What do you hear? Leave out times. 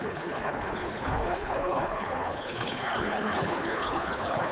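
A basketball bouncing on a hardwood-style indoor court during play, with players' voices and shouts in a reverberant gym.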